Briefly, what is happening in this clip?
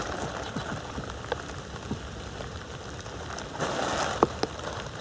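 Thin plastic rain poncho rustling and crinkling loudly as it is unfolded and pulled on over the head, with rain pattering.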